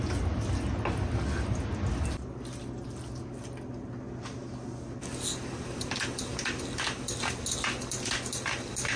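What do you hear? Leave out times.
Minced beef and onion frying quietly in a nonstick pan, with a wooden spatula tapping and scraping against the pan.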